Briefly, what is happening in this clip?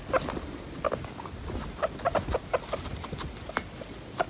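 Guinea pigs chewing and rooting through dried herbs and flowers: a run of quick, crisp crunches and crackles of dry stems.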